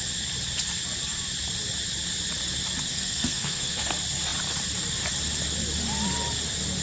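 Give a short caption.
A steady, high-pitched insect chorus, with a few faint clicks scattered through it.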